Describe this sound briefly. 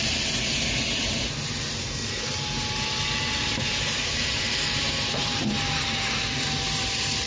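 Kato N-scale model train running on the track.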